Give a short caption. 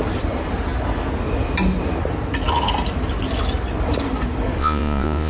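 Liquid poured from one glass test tube into another, pouring and dripping, with a few light clicks of glass. The liquid is graphene dispersed in isopropyl alcohol. A steady low hum runs underneath.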